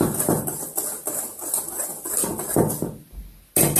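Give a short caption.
Wire whisk stirring dry flour in a stainless steel bowl.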